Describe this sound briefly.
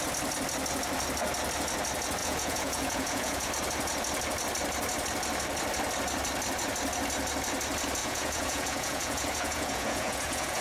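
Diesel engine running at a steady idle with a fast, even knocking beat.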